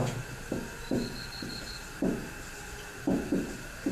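Felt-tip marker writing on a whiteboard: a handful of soft, short taps and strokes of the tip against the board, with a faint high squeak for about a second near the start.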